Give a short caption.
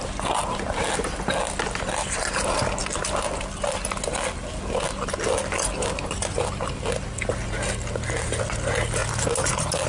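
Close-miked chewing and crunching of raw rice-field crab and papaya salad, with scattered clicks and scrapes of a metal spoon and fork picking through the crabs on the tray.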